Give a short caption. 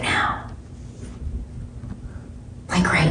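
A woman's voice speaking very quietly, partly whispered, in two short stretches.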